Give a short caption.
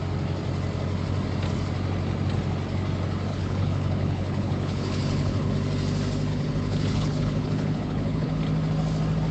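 Avia A75 truck's four-cylinder diesel engine running under load while driving, loud and harsh through a cracked exhaust, heard from inside the cab.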